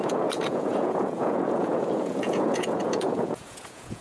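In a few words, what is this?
gunshot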